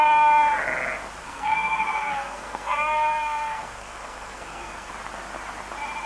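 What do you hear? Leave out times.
Lambs bleating: a few faint high bleats.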